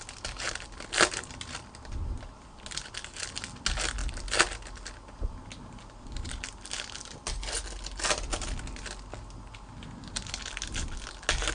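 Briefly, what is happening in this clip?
Foil trading-card packs (2023 Panini Prizm football hobby packs) being torn open by hand, faint crinkling and tearing of the wrappers with many short, sharp rustles as the cards are pulled out and handled.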